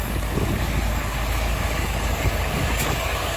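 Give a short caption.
Alfa Romeo Spider Veloce's four-cylinder engine idling steadily, heard as a low, even rumble.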